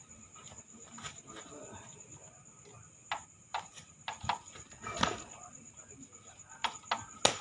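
Sharp, irregular slaps and stamps from a kuntau martial-arts routine, about eight of them in the second half, over a steady high-pitched pulsing trill of insects.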